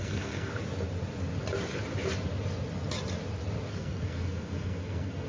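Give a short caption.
Chickpeas being stirred and fried in masala in a metal pot with a steel spoon.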